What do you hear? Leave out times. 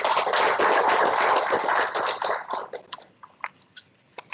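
Audience applauding.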